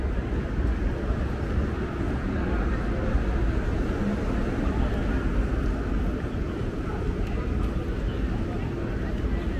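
Steady urban street ambience: a constant low rumble with indistinct voices mixed in.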